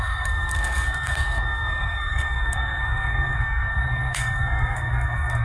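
BioLite wood-burning camp stove running under a grill of corn cobs: its built-in fan whirring steadily with a thin high whine, and a few clicks and one sharp pop from the burning fuel about four seconds in. The sound cuts out for an instant just after the start.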